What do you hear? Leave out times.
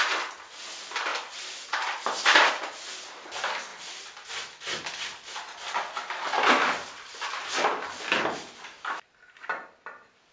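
Flagstones and a hand tool scraping and knocking while a stone floor is laid in mortar.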